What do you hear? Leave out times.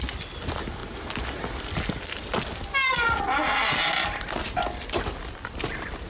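Footsteps and handling on dry dirt and leaf litter.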